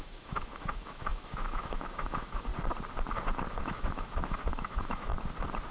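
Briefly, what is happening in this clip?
Quick, irregular footsteps and knocks from a body-worn action camera jostling as its wearer moves through tall dry weeds, with brush rustling against it.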